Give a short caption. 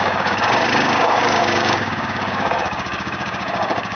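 ATV engine revving hard under load while pushing a heavy boat trailer backward, with a noisy crackle of tyres on gravel.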